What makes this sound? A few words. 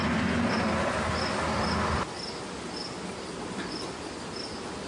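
cricket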